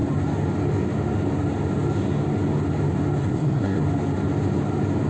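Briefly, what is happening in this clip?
Triple roll mill running, its steel rolls turning and grinding a thick paste between them: a steady machine drone with several held tones.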